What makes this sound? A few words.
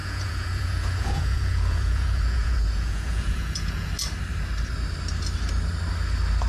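soldering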